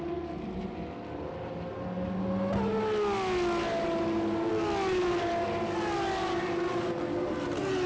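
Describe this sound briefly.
Ferrari V12 track cars running at speed on a circuit. The loud engine note sweeps sharply down in pitch several times, with steadier stretches between.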